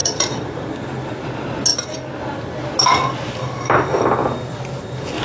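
A few light clinks of kitchenware as a cup of egg yolks is tipped out over a bowl of whipped egg whites. The loudest, ringing clink comes about three seconds in, with a duller knock a second later.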